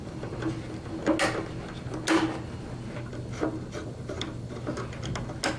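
A few faint clicks and taps of a screwdriver working the brass terminal screws of an electric water heater thermostat, with the wires being loosened and handled; the sharpest click comes a little over two seconds in.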